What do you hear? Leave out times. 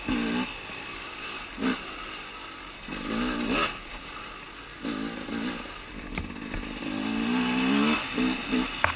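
KTM dirt bike's engine revving in repeated short bursts, the pitch climbing and dropping as the throttle is opened and shut, with a few sharp knocks from the bike striking rocks.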